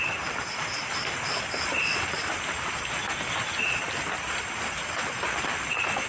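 Night forest ambience: insects chirping in a steady high pulse about three times a second, with a faster pulsed trill for a couple of seconds early on and a short call repeating about every two seconds. Scattered drips and ticks from light drizzle sound over a soft hiss.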